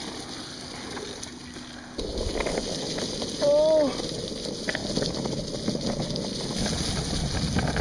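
Longboard wheels rolling over a leaf-strewn paved path, a steady rumble with wind on the microphone, which starts suddenly about two seconds in. A brief high shout about three and a half seconds in is the loudest moment.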